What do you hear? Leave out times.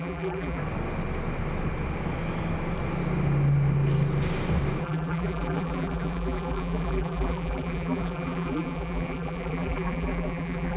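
Cabin of a LiAZ-5250 intercity bus cruising on a highway: a steady engine drone under road and tyre noise.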